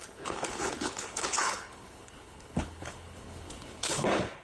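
Cardboard box and plastic-wrapped package being handled: rustling and scraping with a few knocks, a sharp knock nearly three seconds in and a louder rustling scrape just after four seconds.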